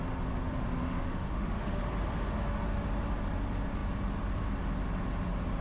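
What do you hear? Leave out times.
Volvo B7TL double-decker bus on the move, heard from the upper deck: a steady engine drone with a loud vacuum-cleaner-like whine, the 'hoover' sound.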